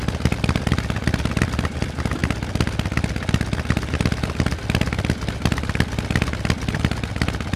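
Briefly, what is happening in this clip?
Harley-Davidson Forty-Eight's 1200 cc V-twin running through Vance & Hines aftermarket exhausts: a steady, rapid train of deep exhaust pulses at an even level, with no clear revving.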